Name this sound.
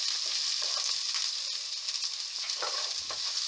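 frying onion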